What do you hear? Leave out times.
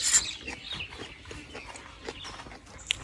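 Birds chirping steadily in the background.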